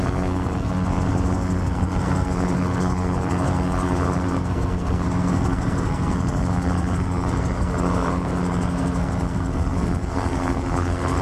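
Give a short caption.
Gyrocopter in flight, heard from its open cockpit: the engine and propeller drone steadily. The engine note shifts a little in pitch a couple of times.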